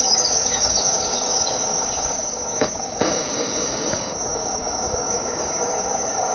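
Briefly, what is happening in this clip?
Steady, high-pitched trilling of insects in the forest, like a cricket or cicada chorus.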